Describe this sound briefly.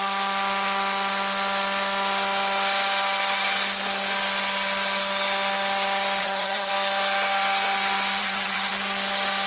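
CNC router spindle running with a steady whine while its cutter mills a slot through MDF, with a gritty cutting noise over the whine.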